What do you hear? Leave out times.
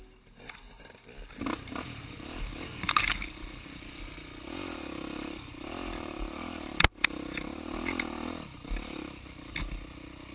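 Yamaha dirt bike engine running through a trail ride, the throttle rising and falling, with repeated sharp knocks and scraping as brush hits the handguards and the bike jolts over rough ground.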